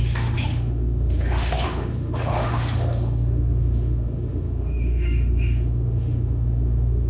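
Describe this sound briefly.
Water sloshing and splashing in a small tank in irregular strokes, as a hand moves about in it, over a steady low hum.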